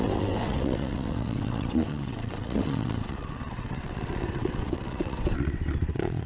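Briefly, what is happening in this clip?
Enduro dirt bike engine under way, revving up and down again and again as the throttle is opened and closed over the trail, with short knocks and rattles.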